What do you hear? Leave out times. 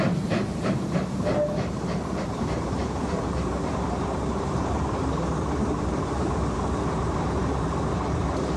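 Metre-gauge steam tank locomotive pulling away.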